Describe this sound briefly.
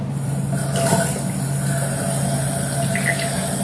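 Bathroom tap running into a sink while a face is washed in the stream, with a few small splashes.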